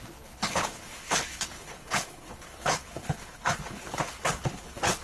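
Clear plastic protective film crinkling and crackling as it is handled, in short irregular crackles about two or three a second.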